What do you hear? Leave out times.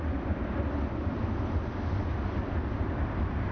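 Boeing 747-400 climbing out after takeoff, its four jet engines at climb power making a loud, steady rumble. Slowly sweeping tones rise and fall through the noise as the jet passes and moves away.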